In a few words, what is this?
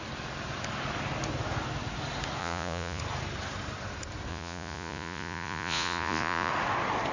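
engine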